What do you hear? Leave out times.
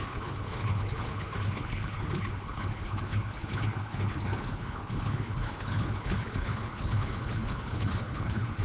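Chevrolet 350 small-block V8 in a 1967 Camaro idling on a cold engine, with the uneven, loping beat of a performance camshaft.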